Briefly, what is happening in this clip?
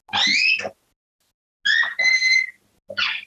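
Three short, high whistled calls: the first glides up in pitch.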